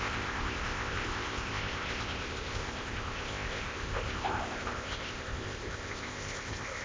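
Chunks of meat sizzling steadily in hot cooking oil in a huge plov cauldron (kazan), with a faint tick or two about four seconds in: the meat is being browned, the first stage of plov before the carrots go in.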